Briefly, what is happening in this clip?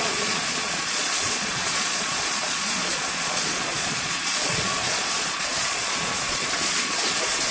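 Steady, even hiss with faint low wavering sounds beneath it.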